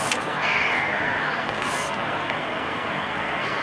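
A bird calling over steady outdoor background noise: one drawn-out falling call about a second in, and another beginning near the end.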